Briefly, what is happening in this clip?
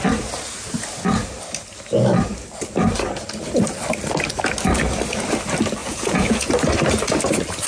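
A sow and her piglets grunting as the piglets suckle.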